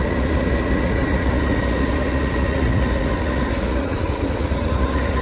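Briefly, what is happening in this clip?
Yamaha XT1200Z Super Ténéré motorcycle engine running at a steady cruise, with wind and road noise.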